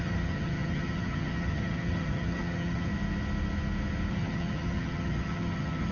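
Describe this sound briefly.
Steady hum and hiss with a few fixed high-pitched tones, without any change or sudden event.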